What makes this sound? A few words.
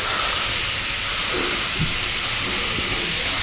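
hiss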